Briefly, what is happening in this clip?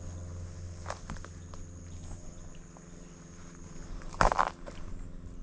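Slow, careful footsteps through grass and brush, with leaves and twigs rustling and crackling against a leafy ghillie suit.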